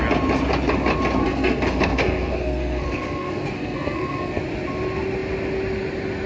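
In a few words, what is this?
excavator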